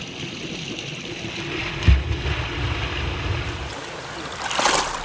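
Water sloshing and splashing as a wooden-framed mesh net is worked through shallow pond water. A sudden low thump comes about two seconds in, and a rushing splash near the end.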